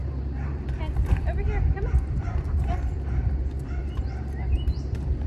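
A German Shepherd whining in a string of short, bending calls over a steady low rumble; the dog is nervous.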